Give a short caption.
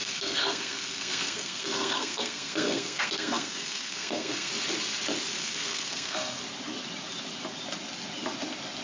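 Chopped spring onions and greens sizzling in hot oil in a metal wok, a steady hiss.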